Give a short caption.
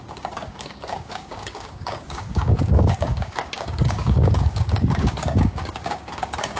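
Horse hooves clip-clopping steadily, a dense run of sharp hoof strikes.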